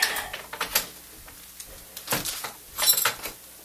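Scattered metal clicks and knocks as a scope mount is handled and fitted onto a rifle's picatinny rail while its clamp knobs are loosened. There is a cluster of clicks at first, another knock a little after two seconds, and one with a brief metallic ring about three seconds in.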